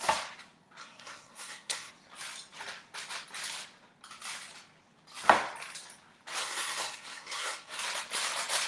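Kitchen knife scoring deep cuts into the skin and flesh of a large whole fish on aluminium foil: repeated short scraping and crackling cuts, with two sharp knocks, about half a second in and about five and a half seconds in, and a denser stretch of sawing near the end.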